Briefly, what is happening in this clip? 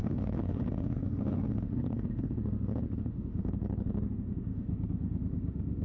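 Triumph Scrambler 1200 XC's 1200 cc parallel-twin engine pulling the bike along, heard from the rider's seat. The engine pitch rises and drops in steps as it goes through the gears.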